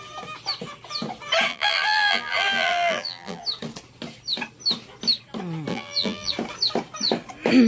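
Native chickens clucking, with a rooster crowing once from about a second in to about three seconds in, over a steady run of short, high, falling chirps.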